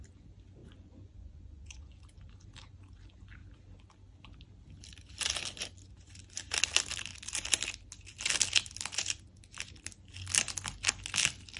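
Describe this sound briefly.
A miniature schnauzer crunching and chewing crispy dehydrated kale, in bursts of sharp crackly crunches with pauses between.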